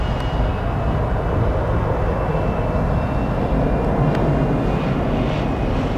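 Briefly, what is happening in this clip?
Airbus A319 jet engines at takeoff thrust as the airliner climbs away.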